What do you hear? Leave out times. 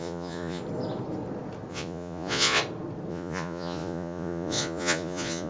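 Scattered small clicks and rattles of hands fitting a washer and nut onto the metal brake-cable bracket on a lawn mower handle.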